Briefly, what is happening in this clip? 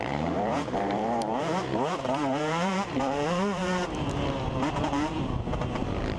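KTM 150 XC two-stroke dirt bike engine revving hard under race throttle, its pitch climbing and dropping again and again as the rider works the throttle and gears.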